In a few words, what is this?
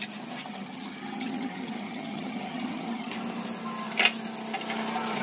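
engine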